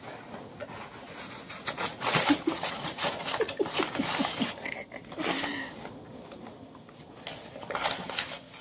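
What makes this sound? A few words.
paper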